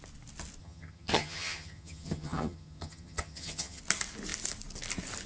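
Plastic shrink-wrap film being peeled and torn off a cardboard box, crinkling and crackling in irregular bursts.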